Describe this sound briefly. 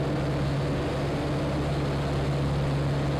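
Light single-engine piston airplane's engine and propeller heard inside the cockpit: a loud, steady drone.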